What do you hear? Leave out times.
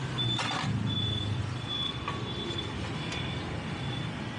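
Street traffic running steadily in the background.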